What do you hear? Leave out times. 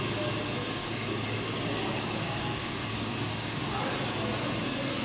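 Old dairy machinery running steadily, a constant mechanical whir and hum with steady high-pitched tones, with voices in the background.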